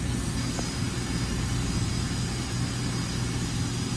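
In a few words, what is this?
machining center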